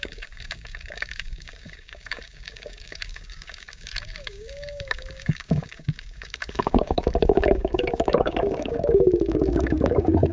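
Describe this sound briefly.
Water heard underwater through the camera's waterproof housing: low gurgling and sloshing, with short warbling bubble tones.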